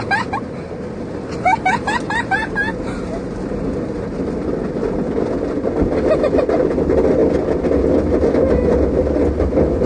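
Automated car-wash brushes and water spray washing over the car, heard from inside the cabin; the wash grows louder about halfway through. A small dog whines in quick high rising squeals, a short run at the start and a longer one about one and a half seconds in.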